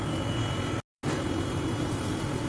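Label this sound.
rumble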